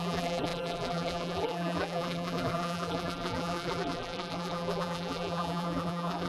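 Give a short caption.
Two-stroke single-cylinder engine of a Lambretta 150 scooter running.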